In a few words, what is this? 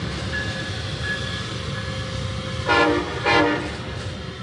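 passenger train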